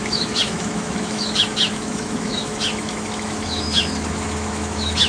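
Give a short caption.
Small birds chirping in short, scattered calls over a steady low hum.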